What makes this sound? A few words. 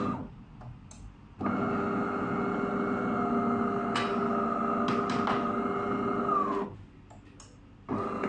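espresso machine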